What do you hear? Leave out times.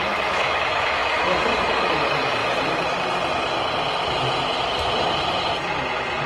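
Radio-controlled model excavator and tractors working.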